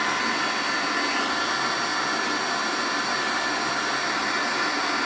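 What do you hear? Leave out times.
MakerGear M2 3D printer running: a steady whir from its cooling fans with several faint steady whining tones over it.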